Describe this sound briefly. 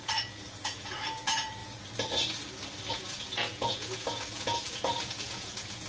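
Chopped garlic sizzling as it goes into a hot wok.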